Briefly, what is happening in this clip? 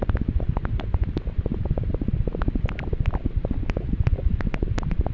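Loud, steady low-pitched rumble with constant crackling clicks: a bass-heavy speaker-cleaning sound meant to shake dust out of a buzzing phone speaker.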